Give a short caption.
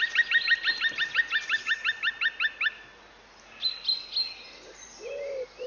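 Birds singing one after another.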